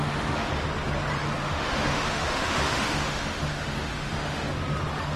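Sea waves washing onto the shore, the rush swelling about halfway through, with a steady low hum underneath.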